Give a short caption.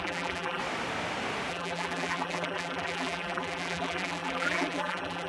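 Rushing white water of the Brooks River rapids, a steady even rush throughout.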